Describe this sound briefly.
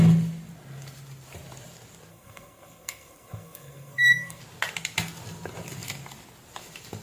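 Scattered clicks, knocks and rubbing as a power connector, an epilator and multimeter test probes are handled on a work mat.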